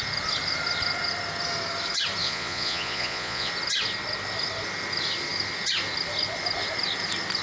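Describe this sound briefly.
Crickets chirping in a steady fast pulse.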